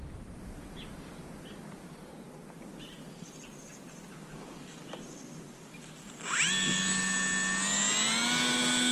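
The RC airplane's 2-cell brushless electric motor and propeller spool up about six seconds in: a sudden whine that sweeps up fast, then holds steady and climbs a little higher near the end as the throttle opens. Before that there is only faint outdoor background, and a low noise comes in just before the end.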